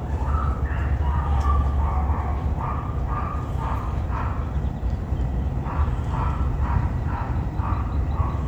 Sound effects > Animals
Rottweiler puppies howling and barking through a window.